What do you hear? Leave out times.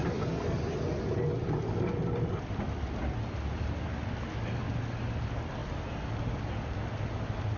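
Heritage electric trams running past on street track.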